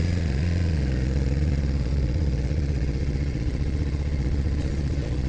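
Yamaha DragStar 400's V-twin engine idling with an even, pulsing exhaust beat.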